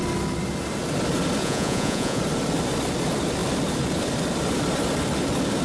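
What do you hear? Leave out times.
Loud, steady cabin noise inside a CH-149 Cormorant helicopter in flight: the three turboshaft engines and the transmission whine over the rotor's drone. Its steady tones shift in pitch and balance a few times.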